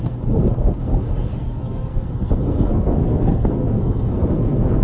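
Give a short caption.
Wind buffeting the microphone over the low, steady rumble of a small fishing boat's outboard motor running at trolling speed.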